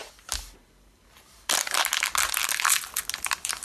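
A foil blind-bag packet crinkling as it is handled and opened by hand, with dense crackling from about one and a half seconds in; before that, a few soft handling sounds and a low thump.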